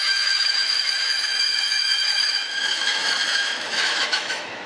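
Bandsaw cutting through a fiberglass-covered board: a steady whine with a hiss of cutting. Near the end a few sharp rattles as the cut finishes, then the saw runs on more quietly without load.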